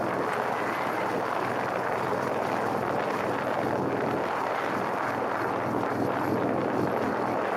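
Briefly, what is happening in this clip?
Motorcycle riding at speed: a steady rush of wind noise on the microphone.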